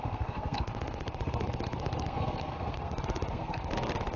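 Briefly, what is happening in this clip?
Off-road vehicle engine running continuously on a rough dirt trail.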